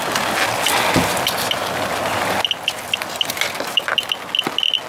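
A RADOS RDS-80A Geiger counter held over a rain swipe sample chirps in short high beeps at irregular intervals, starting about halfway through and coming faster near the end as the count climbs well above background. Before the chirps begin there is a steady hiss with a few light clicks.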